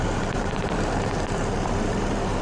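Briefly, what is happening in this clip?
Volkswagen Golf 1.4 TSI turbocharged four-cylinder petrol engine idling steadily, heard from under the car near the exhaust.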